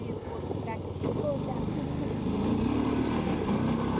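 ATV engine running as the quad drives over rough dirt toward the listener, a bit louder and higher in the second half.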